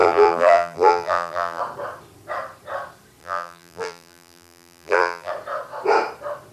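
African grey parrot calling in a string of short, quick calls, a close run of them first, then single calls and another short run.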